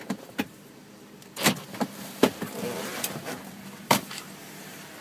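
A series of sharp clicks and knocks, about seven, the loudest around one and a half, two and a half and four seconds in, with some rustling between them over a faint steady hum: handling noise from a handheld camera moving through a car's interior.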